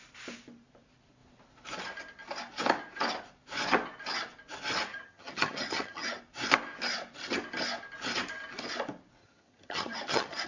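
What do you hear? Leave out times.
Small hand plane taking thin shavings off a piece of hardwood stock, in several runs of quick short strokes with quiet pauses between: the wood is being shaved a little at a time to sneak up on a tight fit.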